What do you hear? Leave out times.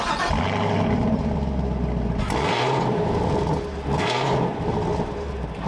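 The 6.2-litre naturally aspirated V8 (LT1) of a 2021 Chevrolet Camaro SS, heard through its quad-tip exhaust.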